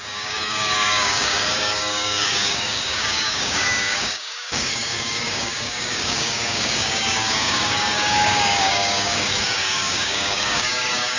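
Angle grinder cutting through the sheet-steel front panel of a ZAZ 1102 Tavria, its whine wavering in pitch as the disc bites. The sound breaks off for a moment about four and a half seconds in.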